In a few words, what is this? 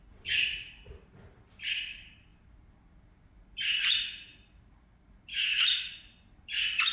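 budgerigar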